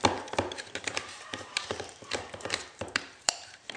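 A utensil stirring thick relaxer cream in a small plastic tub, clicking and tapping irregularly against the tub's sides several times a second.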